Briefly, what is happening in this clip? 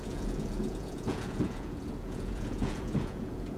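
Class 101 diesel multiple unit under way, heard from on board: a steady diesel engine and wheel rumble that swells a couple of times, with occasional sharp clicks and knocks from the wheels on the track.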